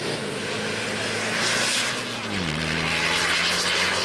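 Engine of an off-road rally vehicle passing at speed, its pitch dropping sharply as it goes by about two and a half seconds in, over a loud rushing noise.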